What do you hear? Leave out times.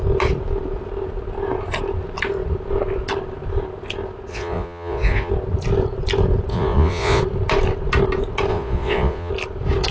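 A person chewing food close to a clip-on microphone, with wet mouth clicks and smacks and occasional sharper clicks, over a steady low hum.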